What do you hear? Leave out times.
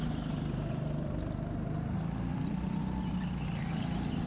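Go-kart engine heard onboard, running continuously at race pace, its pitch dipping and rising again several times through the lap.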